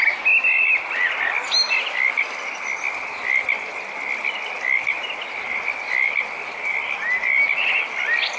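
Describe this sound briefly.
Chorus of many frogs calling at a pond.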